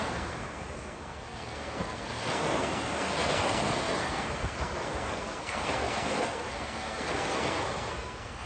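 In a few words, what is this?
ocean waves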